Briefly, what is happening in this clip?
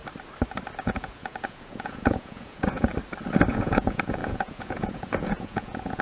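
Bicycle rattling and knocking as it rides over a bumpy dirt trail.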